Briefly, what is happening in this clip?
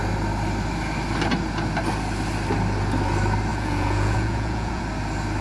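JCB 3DX backhoe loader's diesel engine running steadily while the backhoe arm and bucket work, with a handful of sharp clanks and knocks from the bucket and arm, the loudest a little past the two-thirds mark.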